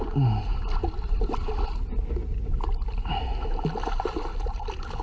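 Hooked red drum (redfish) thrashing at the surface beside a kayak: irregular water splashing and sloshing with short sharp strikes.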